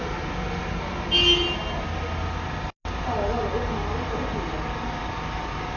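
Steady background noise with a short, loud, high-pitched toot about one and a half seconds in. Faint voices follow in the second half.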